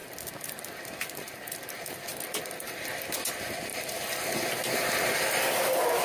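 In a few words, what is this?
truck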